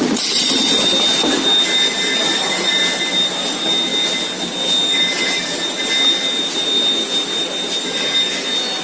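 Spiral paper-tube making machine running: a steady high-pitched whine over a continuous mechanical hum. Near the start there is a short hissing burst and a sharp click.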